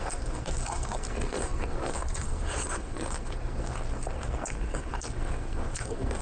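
Chewing and mouth sounds of a person eating rice by hand, with soft wet crackles and a few sharp clicks.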